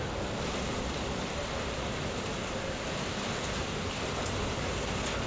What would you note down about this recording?
Strong gusts of wind interspersed with moments of calm as Storm Eunice passes over Kentish Town. Recorded with a Zoom H4-n